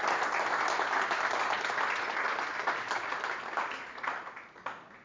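Audience applauding: dense clapping that thins out and fades over the last couple of seconds, ending in a few scattered claps.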